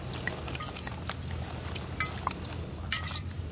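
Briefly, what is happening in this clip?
Liquid dripping and splashing, with scattered sharp clicks and short crackles over a steady low hum.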